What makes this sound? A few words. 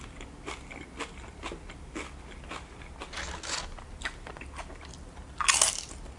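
chewing chips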